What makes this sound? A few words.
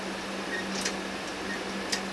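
pendulum clock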